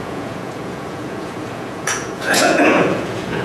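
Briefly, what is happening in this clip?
Lecture-hall room noise while a projected video plays silently.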